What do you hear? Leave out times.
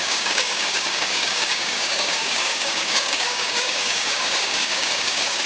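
A GE ES44C4 diesel locomotive's horn blows two long blasts.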